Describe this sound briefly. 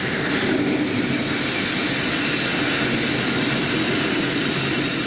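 Traditional single-head concrete floor grinder, driven by an electric motor, grinding dry over rough concrete: a loud, steady grinding noise with a high whine held throughout. The lower grinding sound swells and eases as the head is pushed across the surface.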